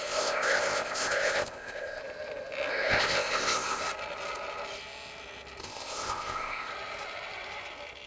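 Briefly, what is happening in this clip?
A 1988 Radio Shack Toyota Hilux Super 4x4 radio-controlled truck's electric drive motor and gearbox whirring in spurts as the throttle is worked, with tyres rubbing and scraping on a wooden plank.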